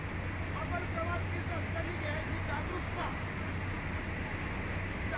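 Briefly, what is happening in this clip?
Inside a state transport bus cabin: a steady low engine drone and road noise as the bus runs.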